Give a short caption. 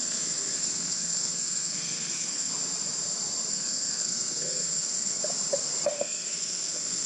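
Steady high-pitched drone of forest insects.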